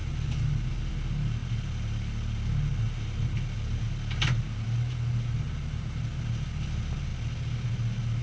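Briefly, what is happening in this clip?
Military truck engine running steadily at low revs while the truck creeps along slowly, heard from inside the cab as a low rumble.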